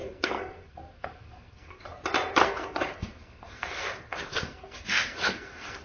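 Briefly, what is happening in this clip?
Irregular metal clicks and clunks as a cam bearing installer tool's shaft and cones are handled and slid into an engine block's cam tunnel.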